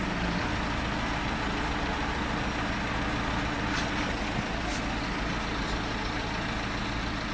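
Car engine idling steadily, heard from inside the cabin while the car stands still, with a couple of faint ticks about four and five seconds in.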